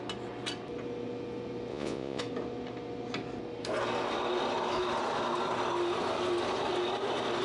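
A 4.5 x 6 inch horizontal metal-cutting band saw running steadily, with a few light clicks. About four seconds in the blade starts cutting a flat metal bar clamped in the vise, and the sound turns louder and rougher, with a pulsing tone.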